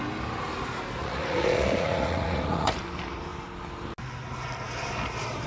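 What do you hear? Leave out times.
Track-day cars running past at speed on a race circuit, with several engines sounding at once.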